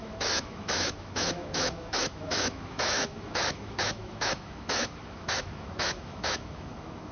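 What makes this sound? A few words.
airbrush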